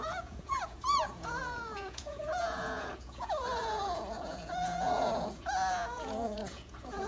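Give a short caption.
Four-week-old Weimaraner puppies whimpering and squeaking: many short, high, wavering calls that overlap one another, as several pups fuss while settling in a pile.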